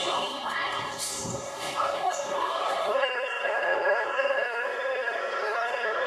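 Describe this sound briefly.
Basketball game sounds in a gym: a ball dribbling and players' and onlookers' voices.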